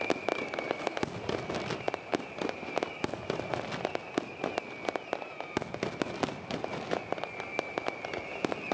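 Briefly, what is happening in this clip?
Fireworks finale: aerial shells bursting and crackling in a dense, unbroken barrage, bang after bang, over a steady high wavering whine.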